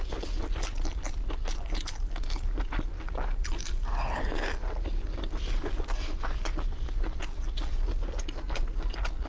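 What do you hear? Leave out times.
Close-miked eating sounds.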